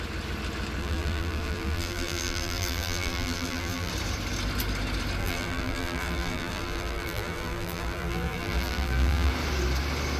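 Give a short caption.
Engine of a truck or bus heard from inside its cab, running steadily under way.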